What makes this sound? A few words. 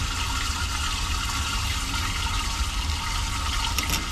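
water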